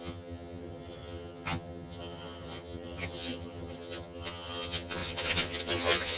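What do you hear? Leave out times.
Trading-card pack wrappers being torn open and crinkled, in two bouts.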